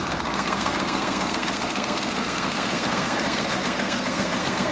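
Drag-racing car engine idling steadily and loudly.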